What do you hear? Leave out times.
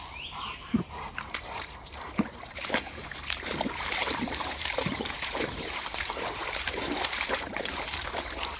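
A Rottweiler pawing and digging in a muddy puddle: irregular splashing, sloshing and wet slaps of water and mud.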